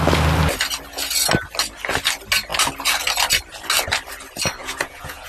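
A steady low hum that cuts off about half a second in, then faint scattered clicks and scrapes of loose rock fragments being picked through by hand.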